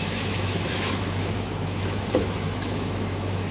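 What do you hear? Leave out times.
Wooden spoon slowly stirring rice into a hot pot of tomato sauce on a gas stove, with a steady sizzle and soft scraping strokes against the pot. A steady low hum sits underneath.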